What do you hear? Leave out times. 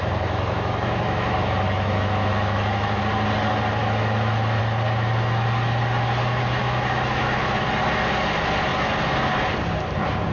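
Scania truck's V8 diesel engine heard from inside the cab.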